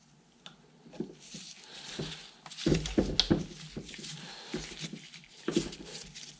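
Small clicks and knocks of a hand tool turning a set screw into the yoke of a steel tractor drive shaft, with the shaft shifting and knocking on a wooden bench. A cluster of louder knocks comes about two and a half seconds in.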